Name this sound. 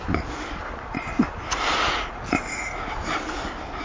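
breathing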